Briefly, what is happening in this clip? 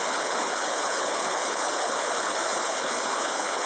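A waterfall and shallow stream running over rocks: a steady, unbroken rush of water.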